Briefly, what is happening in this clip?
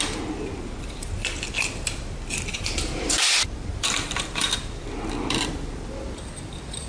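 Laptop circuit boards and small plug-in cards clicking and clattering against each other as they are handled and sorted by hand, in irregular clicks and short rattles with brief pauses between.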